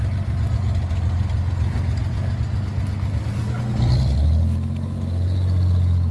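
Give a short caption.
Engine of a small off-road buggy working under load as it climbs out of a deep sandy rut.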